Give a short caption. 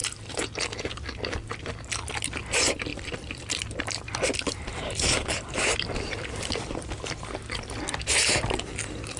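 Close-up mukbang eating sounds: irregular crunching bites and chewing of vegetables eaten by hand, with a few sharper crunches standing out among softer mouth sounds.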